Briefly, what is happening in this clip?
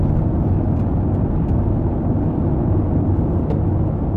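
Campervan driving at highway speed, heard inside the cab: a steady rumble of engine and road noise.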